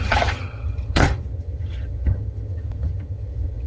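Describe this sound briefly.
Rustling and clicking handling noises close to the microphone.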